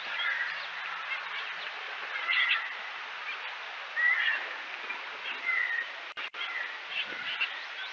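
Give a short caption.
Wild birds calling around a feeder: scattered short chirps and a few brief whistled notes.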